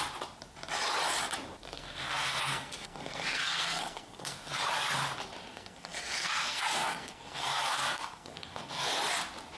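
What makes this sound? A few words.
rotary cutter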